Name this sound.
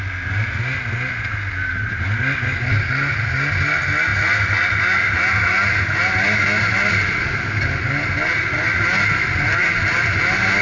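snowmobile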